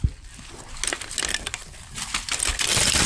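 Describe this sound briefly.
Lump charcoal poured from a sack into a brick grill pit, the pieces clattering and clinking onto the pile.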